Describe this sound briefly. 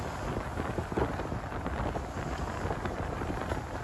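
Wind rushing and buffeting over the microphone at the side window of a moving sleeper bus, over the steady rumble of the bus's engine and tyres on the road.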